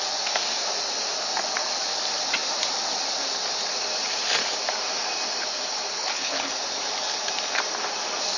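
A steady, high-pitched chorus of forest insects, with a few short soft clicks scattered through it, the sharpest about halfway through.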